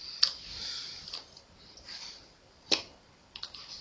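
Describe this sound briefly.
Soft clicks and rustling from a person signing: hands tapping and sleeves brushing. A few sharp clicks stand out.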